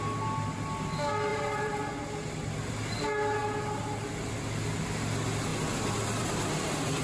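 Diesel-electric locomotive hauling a freight train sounds its multi-tone horn three times in the first half: a long blast, then two shorter ones. Under the horn its engine hums steadily, and from about halfway the rumble of the locomotive and its wagons grows as the train runs past close by.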